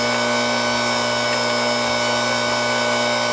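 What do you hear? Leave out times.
Bosch Compact Kitchen Machine's electric motor and beaters mixing milk into chocolate cake batter at low speed.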